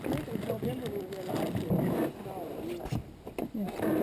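Indistinct conversation between people, with a few sharp clicks near the end.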